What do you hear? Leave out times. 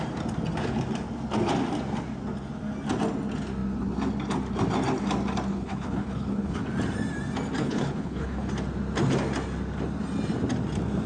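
Komatsu tracked hydraulic excavator's diesel engine running steadily, with repeated metallic clanks and knocks from the working machine and a few brief high squeals.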